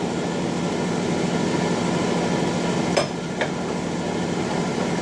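Steady mechanical hum of shop machinery, with two sharp metal clinks a little after three seconds in, half a second apart, as the lathe's three-jaw chuck is handled.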